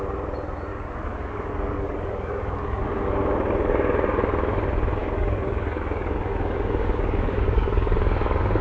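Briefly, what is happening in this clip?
Eurocopter AS532 Cougar military helicopter flying overhead with a water bucket slung beneath it.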